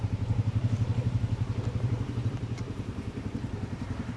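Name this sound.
engine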